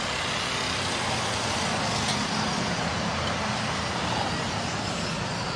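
Steady roadside traffic noise, with vehicle engines running. There is a single sharp click near the end.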